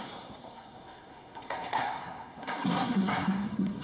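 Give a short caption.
Soundscape of a waste sound installation: a string of sudden knocks and clatters, some with a short ringing tail.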